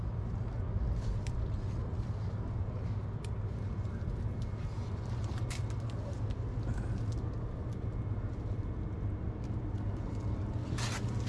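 Tomato plants being handled and ripe tomatoes picked by hand: a few short clicks and rustles of stems and leaves, over a steady low background hum.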